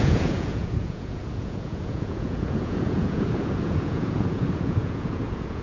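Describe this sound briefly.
Ocean surf breaking on a beach.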